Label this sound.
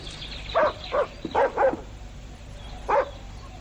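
dog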